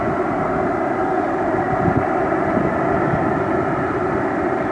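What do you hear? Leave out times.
Airbus A330-200's twin turbofan engines running at low thrust while the airliner taxis: a steady jet whine with several held tones and no change in power.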